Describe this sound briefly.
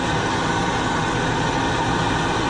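Hand-held MAP gas torch burning steadily with a constant hiss, its flame heating a rust-seized pivot on a truck's cowl vent door to free it.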